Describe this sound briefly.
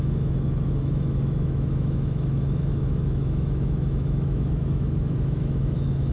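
Helicopter in flight: a steady, loud drone of engine and rotor with a strong low hum and a fast, even flutter from the blades.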